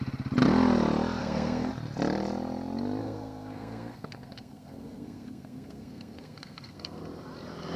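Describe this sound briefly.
Two-stroke GasGas EC enduro bike engine running with a rough idle, blipped up to a rev several times.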